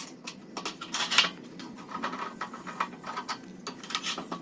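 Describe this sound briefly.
Clicks, knocks and clatter of tools and a wooden bowl being handled at a wood lathe.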